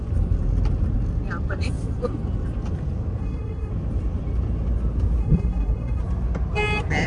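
Steady low road rumble of a moving car heard from inside the cabin, with a short horn toot near the end.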